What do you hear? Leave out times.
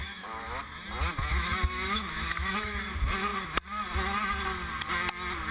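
Motocross bike engine revving up and down through the gears while riding, its pitch rising and falling again and again, heard on board with heavy wind buffeting the microphone.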